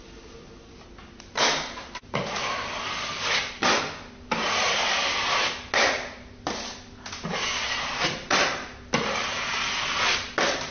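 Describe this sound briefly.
Steel taping knife scraping along a plasterboard corner as it spreads and smooths joint compound, wiping excess off the edges.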